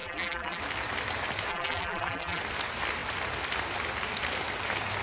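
Concert audience applauding steadily, a dense, even clatter of many hands clapping.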